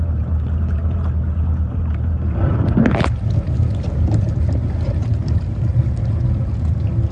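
Water lapping against a pontoon boat's hull over a steady low hum, with a short loud rushing noise about two and a half seconds in.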